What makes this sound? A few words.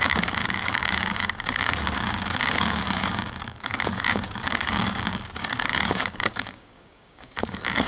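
RC car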